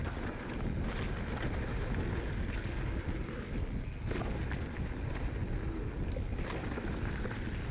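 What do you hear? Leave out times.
Mountain bike ridden fast down a dirt trail: steady wind rush on the microphone.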